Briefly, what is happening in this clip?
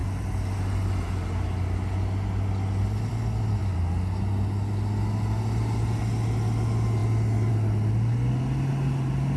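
Diesel engines of heavy dump trucks running, the engine speed rising and falling several times.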